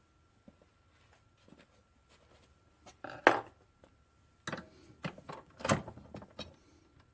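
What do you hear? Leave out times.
Small metal engine parts clinking and clattering against a steel bowl and the workbench as they are picked up and handled: a series of sharp clinks.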